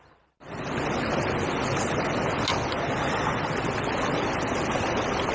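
Steady rush of fast-flowing river water, starting abruptly about half a second in, with a single sharp click about two and a half seconds in.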